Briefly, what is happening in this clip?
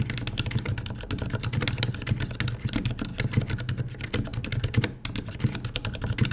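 Typing on a NovelKeys NK65 Entry mechanical keyboard fitted with stock Cherry MX Silent Black linear switches and PBT keycaps: quiet, damped keystrokes. A few isolated presses come first.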